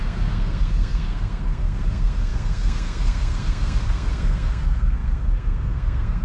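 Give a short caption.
Wind buffeting the microphone with a steady low rumble, over the wash of waves breaking on the shore, which swells a little now and then.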